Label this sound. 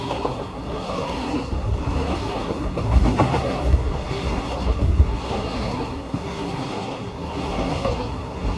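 freight train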